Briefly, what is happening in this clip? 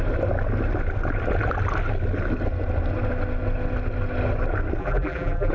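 Sound heard underwater beside a boat's hull: a steady low rush of water against the camera housing, with faint steady hums from the boat underneath.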